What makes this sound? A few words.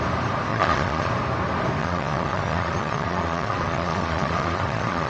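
train horn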